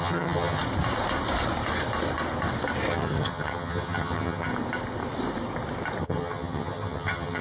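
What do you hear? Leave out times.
A mother cat and her kitten lapping food from a small saucer with a spoon in it.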